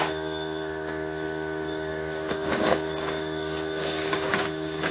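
A nail gun fires once into a wooden birdhouse, a single sharp crack right at the start, over a steady hum. About two and a half seconds in comes a short stretch of rustling handling noise.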